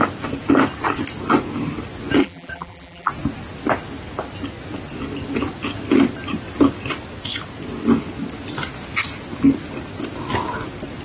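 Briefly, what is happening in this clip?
A person chewing chicken and rice close to the microphone: faint, wet mouth clicks that come in clusters with short pauses between.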